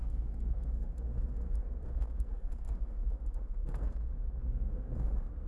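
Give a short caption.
Daihatsu Copen under way: a heavy, steady low rumble of road and wind noise, with the engine's note slowly rising and falling as the car changes speed, and a few brief knocks.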